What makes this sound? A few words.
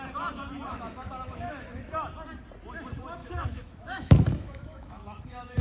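football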